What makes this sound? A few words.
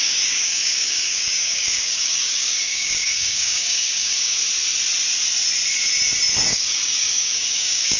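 angle grinder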